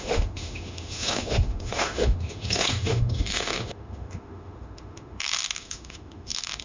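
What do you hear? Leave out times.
Hands squeezing, poking and tearing slime, with crisp crackling and crunching in irregular bursts and short pauses between them.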